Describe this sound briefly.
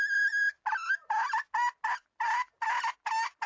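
Red junglefowl hen cackling.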